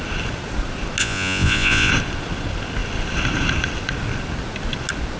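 Baitcasting reel on a bass rod: a brief whir about one and a half seconds in, likely a cast as the spool spins out, then the handle being cranked to retrieve the lure. A few sharp clicks come from the reel, the loudest near the end.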